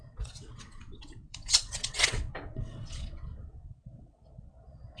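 Foil wrapper of a hockey card pack crinkling as it is handled and torn open by hand: a run of short crackles and rips, loudest about two seconds in.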